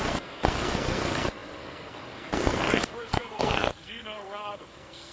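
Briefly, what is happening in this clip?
A field of dirt late model race cars' V8 engines running hard as the race starts, heard as loud, choppy bursts of engine noise that cut in and out irregularly.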